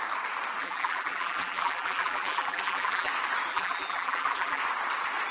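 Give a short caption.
Theatre audience applauding steadily, a dense continuous clapping, with a few voices calling out over it.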